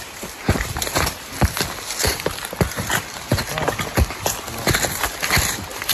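Footsteps of people walking over dry fallen leaves and twigs, crunching in an uneven rhythm of two or three steps a second.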